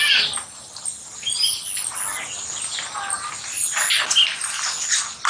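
Small birds chirping and calling on and off, over a thin, steady high-pitched buzz. A single sharp click near the end is the loudest sound.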